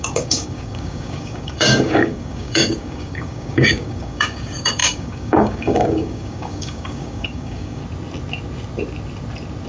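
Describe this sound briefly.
Spoon clinking against a bowl of cereal, about a dozen sharp, irregular clicks, with a few short crunchy bursts of the cereal (Cinnamon Toast Crunch mixed with Raisin Bran) being scooped and eaten.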